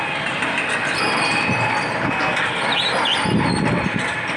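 Heavy machinery running steadily from a long-reach hydraulic excavator at work on demolition, with a few knocks and a heavier rumble of knocks about three and a half seconds in.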